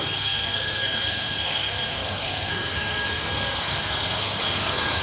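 Steady background insect chirring with a thin, unchanging high tone. A sharp click comes just after the start and a louder one about four and a half seconds in.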